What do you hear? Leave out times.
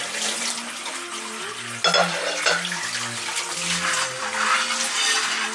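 Water running from a tap into a sink.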